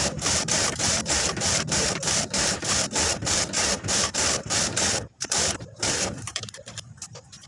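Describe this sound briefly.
Hand-operated flatbed knitting machine being worked: the carriage is pushed back and forth across the metal needle bed in a rapid, rhythmic clattering rasp.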